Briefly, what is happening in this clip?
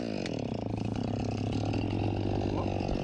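Husqvarna 576 XP two-stroke chainsaw idling.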